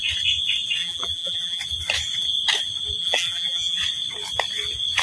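Steady high-pitched insect chorus, with scattered sharp clicks and taps at irregular intervals.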